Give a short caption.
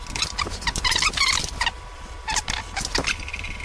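Screwdriver backing screws out of the legs on a stainless steel brewing-unit base: a run of small clicks, scrapes and short squeaks from the screws and parts being handled close up.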